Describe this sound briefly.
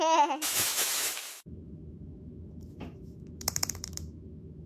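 Foil and plastic wrappers of L.O.L. Surprise toy packaging crinkling and tearing as they are unwrapped by hand, in repeated crackly bursts with sharp clicks.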